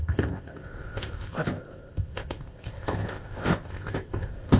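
Irregular clicks, knocks and crinkles of a cardboard shipping package being handled and opened by hand, over a low steady hum.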